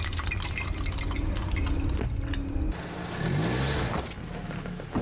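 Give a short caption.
Car tyre rolling slowly over small objects on asphalt and crushing them, with the car's engine running, in several separate takes. Several sudden loud cracks and crunches as things break under the tyre.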